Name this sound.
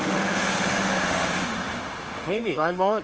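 car engine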